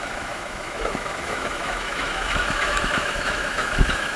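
A vehicle engine idling steadily, with a single louder thump near the end.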